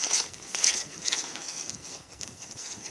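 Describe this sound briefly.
A small stack of Pokémon trading cards being handled and slid against each other, making a string of short, irregular dry swishes and flicks.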